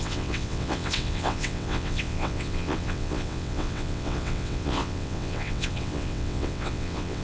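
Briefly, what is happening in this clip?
Close-miked chewing of pork curry with rice: scattered short mouth clicks and smacks, over a steady low hum.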